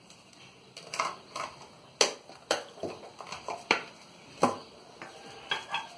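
About ten scattered sharp clinks and taps of tableware: coffee cups set on saucers and a butter knife against a dish.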